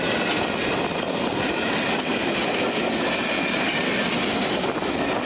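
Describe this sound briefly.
Empty centerbeam lumber flatcars rolling past fast, steel wheels clattering over the rail joints.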